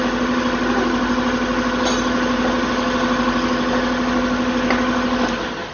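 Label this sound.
machine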